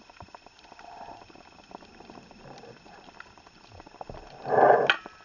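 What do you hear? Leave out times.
Underwater reef ambience: a steady crackle of many short, irregular clicks, typical of snapping shrimp.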